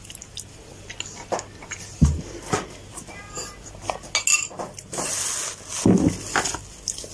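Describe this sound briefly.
A metal teaspoon scraping and clinking against a porcelain cup of crumbled chalk, in a run of separate short knocks and scrapes.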